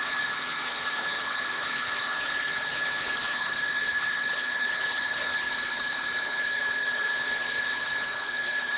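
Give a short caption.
Small belt-driven electric animal feed crusher running with a steady high-pitched whine that sinks slowly in pitch while corn kernels are fed into its hopper.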